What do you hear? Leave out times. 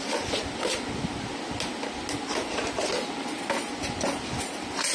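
Clicks and knocks of a red plastic Cello pop-up toaster being handled and turned over.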